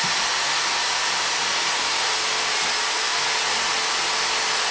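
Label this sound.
angle grinder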